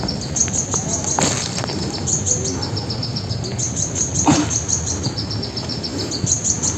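Insects chirring in rapid pulsed trains, high-pitched, one trill after another at two slightly different pitches, with a few soft clicks in between.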